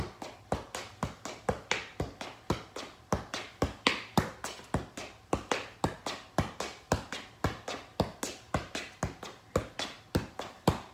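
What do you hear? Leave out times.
Soccer ball being juggled.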